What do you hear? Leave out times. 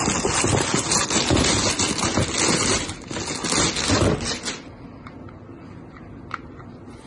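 Unboxing handling noise: a cardboard box opened and a pistol lifted out of its moulded pulp tray and plastic bag, with crinkling plastic, scraping cardboard and sharp knocks.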